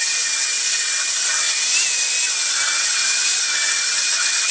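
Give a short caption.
Grinder grinding a welded metal clutch cover, rounding off its edge.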